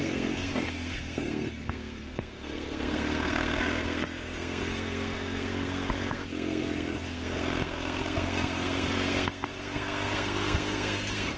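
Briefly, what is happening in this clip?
2013 Honda Foreman 500 ATV's engine, fitted with an aftermarket HMF exhaust, running under load as the quad is ridden, its revs rising and falling with the throttle, along with knocks and clatter from rough ground.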